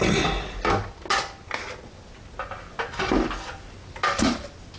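NuWave countertop oven's plastic dome lid and control head being handled and set back onto the base: a series of sharp plastic knocks and clatters, about half a dozen, with quieter handling noise between them.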